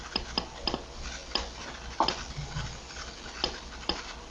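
About eight sharp, faint clicks at uneven intervals, two of them close together a little after two seconds in, over a low steady hum.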